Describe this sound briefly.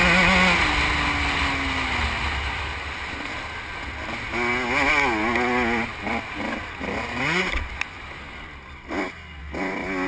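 Suzuki RM125 two-stroke motocross bike ridden on a dirt track, its engine revving up and dropping back again and again, with wind rumbling on the helmet-mounted microphone.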